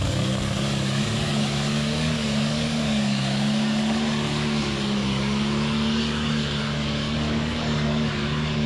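Pulling tractor's diesel engine at full throttle hauling a weight-transfer sled down the track, a loud, steady high-revving note that wavers only slightly in pitch.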